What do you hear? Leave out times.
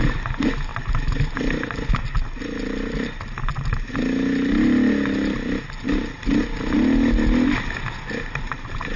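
Enduro dirt bike engine revving up and down as it is ridden hard along a bumpy trail, with knocks and rattles from the bike over the bumps.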